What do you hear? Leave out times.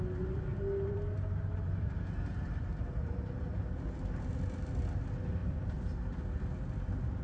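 Rubber-tyred Crystal Mover light-rail train in motion, heard riding along.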